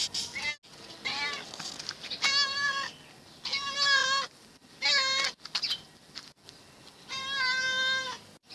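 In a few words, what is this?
cat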